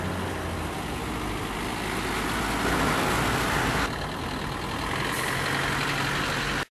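Diesel school bus engines running as the buses drive slowly past, a steady low engine drone. The sound cuts off abruptly near the end.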